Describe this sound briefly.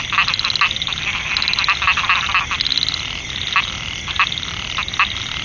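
Chorus of Microhyla pulchra narrow-mouthed frogs calling, many overlapping trains of rapid pulses. A steady high-pitched hiss runs beneath them.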